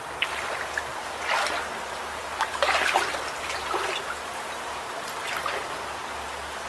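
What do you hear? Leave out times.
A person wading slowly into lake water, with soft, irregular splashes and sloshing as the legs push through it.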